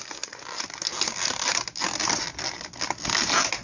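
Stiff clear plastic blister packaging crinkling and crackling in the hands as a small plastic doll dress is worked out of it, in several louder swells with sharp clicks.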